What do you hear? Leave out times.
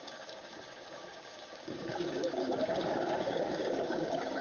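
Scuba diver breathing through a regulator underwater.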